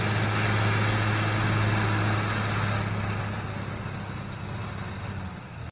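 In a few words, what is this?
tractor engine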